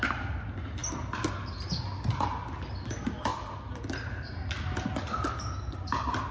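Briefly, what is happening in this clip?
Pickleball paddles hitting the hollow plastic ball and the ball bouncing on the court during a rally.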